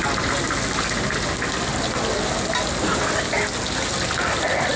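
Food sizzling in oil on a large flat metal griddle, a steady hiss, with a few sharp clicks of a metal spatula against the griddle.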